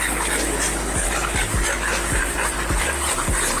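French bulldogs panting.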